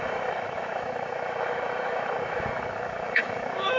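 Steady wind and sea noise on the microphone while a big fish is played from a kayak on a spinning rod, with one sharp click about three seconds in and a brief pitched squeak just after.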